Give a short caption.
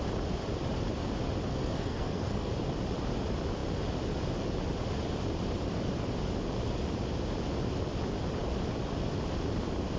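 Loud, steady rushing of airflow on the microphone of a camera carried on a small aircraft in flight, with a constant engine drone under it.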